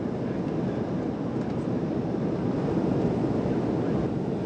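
Steady rushing roar inside an airliner cabin in flight, from the jet engines and the air streaming past the fuselage, heard from a window seat soon after takeoff.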